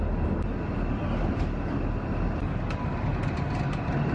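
Car ferry's engines running on board with a steady low rumble, and a run of light taps from footsteps on metal grated stairs in the second half.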